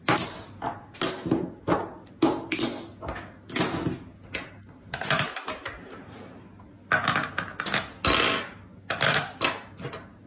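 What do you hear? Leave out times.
Small hard plastic puzzle pieces and beads being picked up, tapped down on a wooden table and clicked into plastic trays.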